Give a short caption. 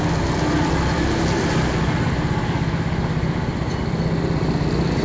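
Small motor scooter engine idling steadily close by, a low even hum.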